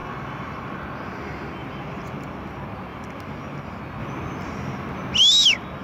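Steady outdoor background noise. Near the end comes one loud, short whistle that rises and then falls in pitch.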